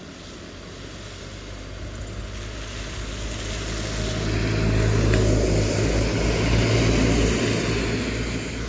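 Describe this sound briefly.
ALS medium buses pass close by on a wet road.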